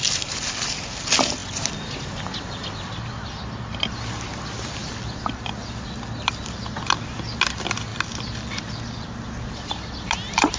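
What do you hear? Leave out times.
Dry, papery garlic skins crackling and tearing as cloves are broken off the bulb and peeled by hand on a wooden board.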